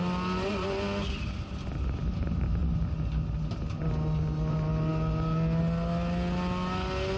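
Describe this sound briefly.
In-cabin sound of an FD3S Mazda RX-7 race car's rotary engine at racing speed.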